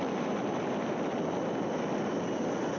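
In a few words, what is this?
siren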